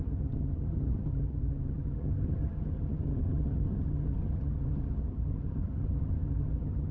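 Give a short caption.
A van driving, heard from inside the cab: a steady low rumble of engine and tyres on the road.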